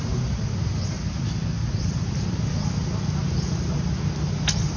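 Outdoor ambience: a steady low rumble with short, high, rising chirps repeating every half-second to second. A single sharp click comes near the end.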